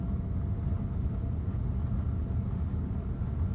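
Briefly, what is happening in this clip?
Boeing 787 jet engines running, heard from inside the cabin by the wing.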